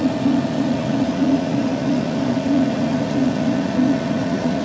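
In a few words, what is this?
machine hum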